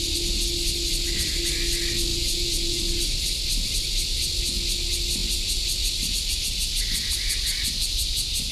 Next to primary school, birds sound, take off, Cicada
Taoyuan City, Dayuan District, 23 July, ~18:00